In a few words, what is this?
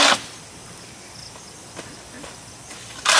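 trowel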